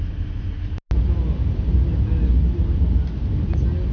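Running noise of a moving train heard from inside the carriage: a steady low rumble. It breaks off for an instant about a second in and comes back slightly louder.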